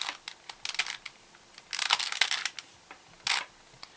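Plastic layers of a Rubik's 2x2 cube clicking and clacking as they are turned by hand, in quick bursts of several turns: one at the start, one about a second in, a longer one around two seconds and a last click near the end.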